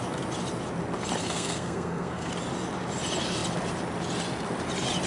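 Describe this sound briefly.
Radio-controlled monster truck driving.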